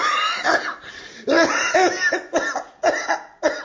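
A man's coughing fit: one long, rasping cough, then a run of short coughs in quick succession.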